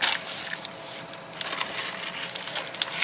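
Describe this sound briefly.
Tissue paper rustling and crinkling in irregular short crackles as hands move a beaded row counter around on it.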